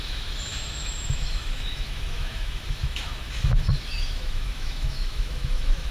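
Outdoor ambience: a low, uneven rumble throughout, with faint high bird chirps and a few short knocks or clicks, the sharpest about three and a half seconds in and near the end.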